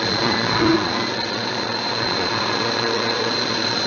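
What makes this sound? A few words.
milling machine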